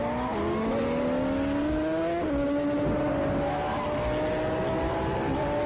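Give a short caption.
Sport-bike engine pulling hard.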